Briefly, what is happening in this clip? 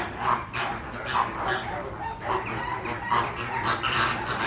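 A dense chorus of many birds calling over one another, short calls following each other without a break.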